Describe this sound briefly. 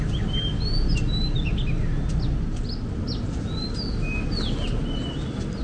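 Morning city ambience: a steady low rumble of distant traffic.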